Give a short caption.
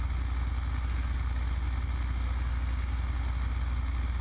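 Yak-52's nine-cylinder Vedeneyev M-14P radial engine and propeller running steadily in flight, heard from inside the cockpit as a deep, even drone under a steady hiss of air.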